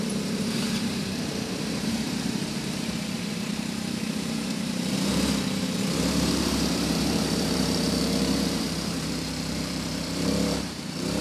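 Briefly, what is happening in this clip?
Several 250cc ATV quad bike engines running together and being revved, the pitch rising and falling again and again as the quads pull away and ride around.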